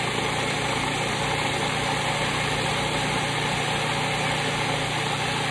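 Old Cuisinart food processor running steadily, its motor humming as the blade chops a wet garlic-and-olive mix into a paste.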